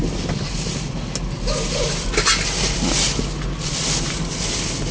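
Steady low hum of an idling engine, with a single sharp metal clink about two and a half seconds in as an aluminium pot is shifted on the grate of a portable butane stove.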